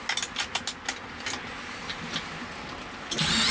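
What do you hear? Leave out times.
A few sharp clicks.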